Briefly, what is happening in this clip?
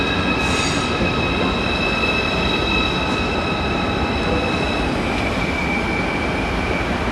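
Trains moving slowly through a station.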